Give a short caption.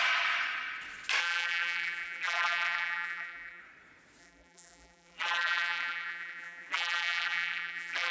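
Long wooden bo staffs clacking against each other in a paired drill.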